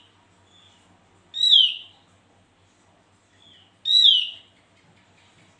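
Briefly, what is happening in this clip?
Javan grey-throated white-eye (opior jawa) calling.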